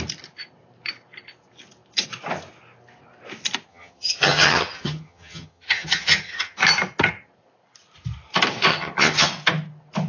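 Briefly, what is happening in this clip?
Metal tools and parts clinking and knocking as work is set up.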